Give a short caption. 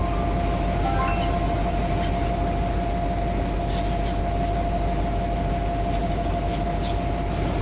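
Car ferry under way: steady rumble and rush from its engines and churning wake, with a steady high whine running through.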